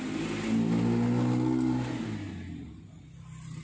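A motor vehicle's engine passing by. It grows loud about a second in and fades away after about two seconds.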